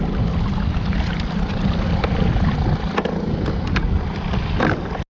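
Water rushing and splashing along the hull of a kayak under tow, with wind buffeting the microphone and a few sharp knocks. It cuts off suddenly near the end.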